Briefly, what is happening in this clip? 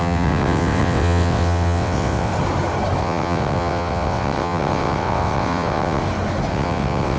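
Trains passing on the line. First a freight train's wheels clatter along the rails.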